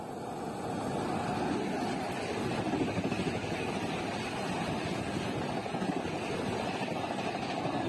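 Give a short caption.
Indian Railways express train hauled by an electric locomotive running through a station at speed: a loud, steady rush and rumble of coach wheels on rail and moving air.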